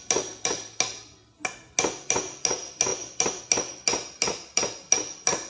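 Gentle, rapid hammer taps on a steel socket, driving new valve stem seals down onto the valve guides of a Mitsubishi Fuso 6D14 diesel cylinder head. The taps come about three a second, each with a short metallic ring, and pause for about a second soon after the start.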